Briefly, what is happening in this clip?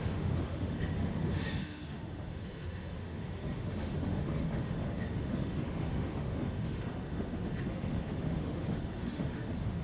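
Freight train of covered hopper cars rolling past, with a steady low rumble of steel wheels on rail and clicking over the rail joints.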